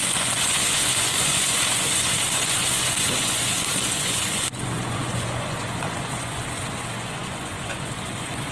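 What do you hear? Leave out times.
Chicken rolls wrapped in betel leaves frying in shallow oil in a nonstick pan, giving a continuous sizzle.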